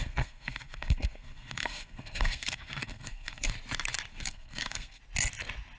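Close handling noise from a body-worn camera: irregular scrapes, sharp clicks and jacket fabric rustling against the microphone as the wearer moves and walks.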